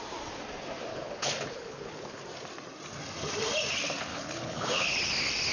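A 128 hp electric go-kart driven hard on paving stones, its tyres squealing and scrubbing as it slides through turns. The squeal builds about three seconds in and is loudest and steady over the last second and a half, with a single sharp click about a second in.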